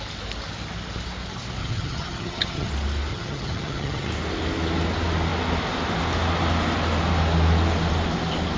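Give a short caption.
Water trickling and running steadily, over a low hum.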